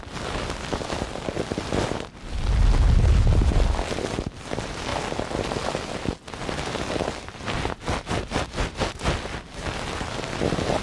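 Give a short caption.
Close-up ASMR trigger sounds: crackly rubbing and scratching right against the microphone in quick repeated strokes.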